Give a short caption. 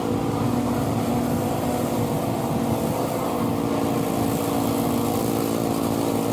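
Engine of a 36-inch Bunton walk-behind mower running steadily at a constant speed while the mower cuts tall grass.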